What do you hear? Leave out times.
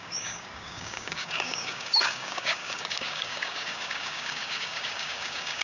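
Golden retriever puppies giving short, high yips and whimpers as they play.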